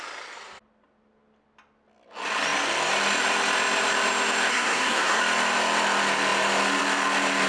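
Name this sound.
power tool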